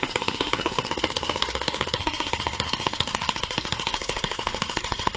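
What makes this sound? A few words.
model engine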